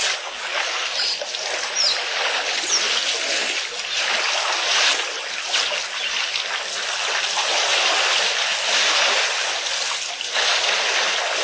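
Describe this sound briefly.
Water splashing and trickling steadily as a herd of elephants wades and drinks at a waterhole.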